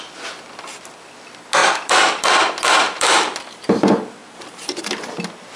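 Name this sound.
hammer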